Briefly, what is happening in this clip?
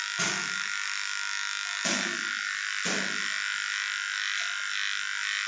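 Electric dog grooming clippers running steadily as they cut through a Shih Tzu's coat, an even high-pitched buzz, with a few short knocks scattered through it.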